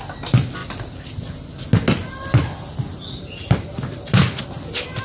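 A ball kicked by bare feet and bouncing on a concrete yard: several short sharp thuds at irregular intervals, the loudest a little past four seconds in. A steady high-pitched insect drone runs underneath.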